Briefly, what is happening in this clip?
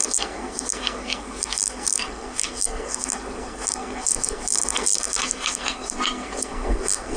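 Computer keyboard keys clicking in irregular bursts of typing, with short pauses between clusters of keystrokes.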